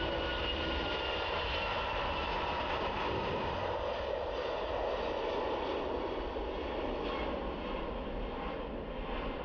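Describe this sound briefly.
Four Rolls-Royce Trent 500 turbofans of an Airbus A340-600 at takeoff thrust, the airliner accelerating down the runway. A steady high whine over a deep rumble.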